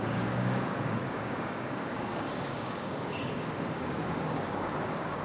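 Road traffic noise: a steady wash of passing vehicles, with a low engine hum near the start.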